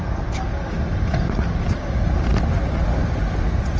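Outdoor background noise with a steady low rumble, broken by a sharp knock about one and a half seconds in and a softer one about a second later.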